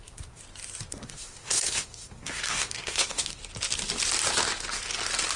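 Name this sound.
paper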